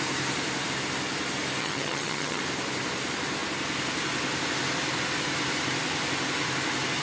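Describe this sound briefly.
Sawmill band saw and its drive running loud and steady, a continuous mechanical hum with hiss.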